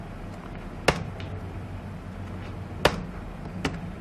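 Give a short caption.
Five scattered, sharp clicks of a computer keyboard and mouse.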